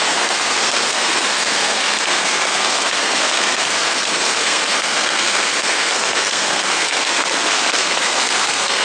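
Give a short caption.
Steady rain: a dense, even hiss of falling drops with fine ticks of single drops.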